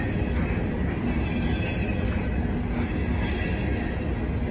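Empty covered hopper cars of a freight train rolling past close by: a steady, loud noise of steel wheels running on the rails.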